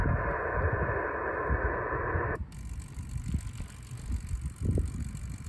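Receiver hiss from a Yaesu FT-991A HF transceiver, held to the voice range. It cuts off suddenly about two and a half seconds in as the radio is switched from the 40 m band to the 80 m band, leaving a fainter hiss. Low thumps and rumble run underneath.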